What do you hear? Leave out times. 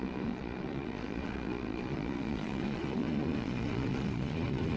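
Electric passenger train approaching through an underground station.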